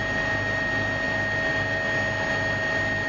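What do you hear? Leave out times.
Tour helicopter in cruise flight heard from inside the cabin: a loud, steady drone of turbine engine and rotor, with constant high whining tones over a regular pulsing beat.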